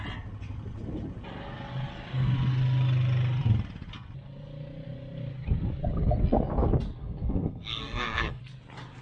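Black Angus cattle bawling: one long low moo about two seconds in, and a higher, wavering call near the end, over the running engine of an ATV pushing the herd.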